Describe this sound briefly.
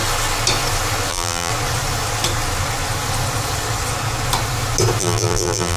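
Rice pouring into a pressure cooker onto hot fried vegetables, which keep sizzling in the oil. A metal spoon spreads the rice, clinking and scraping against the cooker several times.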